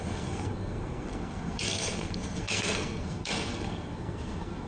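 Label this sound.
strainer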